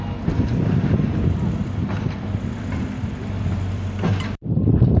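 A mobile crane's engine running steadily under outdoor noise. About four and a half seconds in the sound drops out for an instant, then comes back as a louder, rougher rumble.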